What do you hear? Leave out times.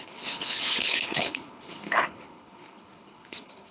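Hands handling a white expanded-polystyrene (styrofoam) packing box.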